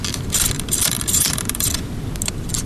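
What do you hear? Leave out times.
Steel ramrod of a Lorenz rifle-musket scraping and clicking against the muzzle and its pipes while the rifle is loaded: a run of short metallic scrapes and clicks.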